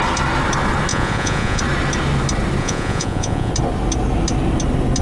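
A stopped car's turn-signal or hazard flasher clicking steadily, about three clicks a second, over the low hum of the engine idling.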